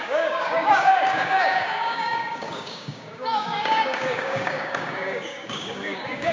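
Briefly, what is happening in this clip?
Basketball game in a large gym: a ball bouncing on the hardwood floor amid shouting voices of players and spectators, the voices swelling louder at several points.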